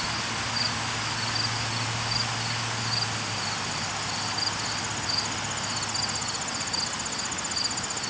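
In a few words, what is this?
insect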